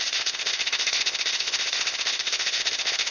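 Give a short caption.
Laser cleaner ablating graffiti paint off a stone block: a steady, dense, high-pitched crackle of very rapid pops where the beam hits the surface.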